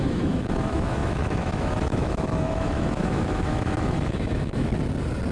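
Yamaha R15M's single-cylinder engine running hard as the motorcycle accelerates at highway speed, its note rising gently, mixed with heavy wind buffeting on the camera.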